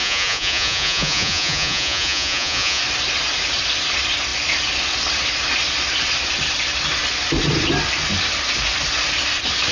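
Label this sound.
frying food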